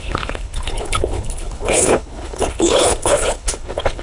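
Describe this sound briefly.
Close-miked eating sounds: chewing and biting soft oden pieces, fish cake and kelp knots, with wet smacking and clicks. A few louder wet mouth sounds come at intervals.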